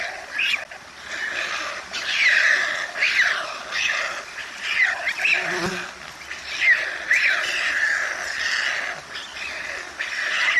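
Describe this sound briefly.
White stork nestlings begging for food: a continuous chorus of many short, rasping calls overlapping one another.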